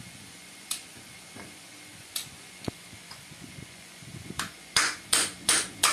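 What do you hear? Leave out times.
Hammer striking a punch set against a tractor starter motor's metal end cover. A few light metallic clicks.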